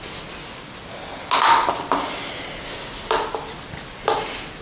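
A handful of sharp, short knocks, the loudest a quick double about one and a half seconds in and then single ones about a second apart: a resin cup tapping against the edge of a chipboard mold while the last of the epoxy resin is poured in.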